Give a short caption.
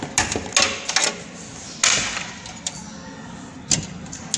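Several sharp clicks and knocks as the SATA data and power connectors are pulled off a desktop computer's hard disk, with cables and fingers knocking against the metal case.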